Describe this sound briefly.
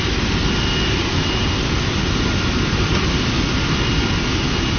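Bottling-line machinery running: a steady, loud mechanical noise with a faint high whine that comes and goes.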